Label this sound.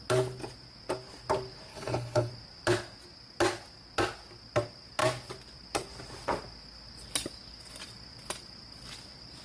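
chopping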